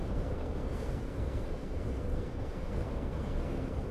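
Steady wind rush buffeting the microphone, with road noise, as an electric scooter rides along the highway at about 60 km/h.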